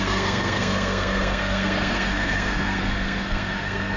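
A steady engine hum with a held, even pitch, slowly fading toward the end, from a motor vehicle running close by.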